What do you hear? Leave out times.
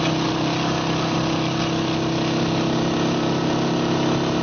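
Motorcycle engine running steadily while riding.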